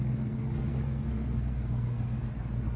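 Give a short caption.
Vintage Ford pickup engine running low and steady as the truck drives.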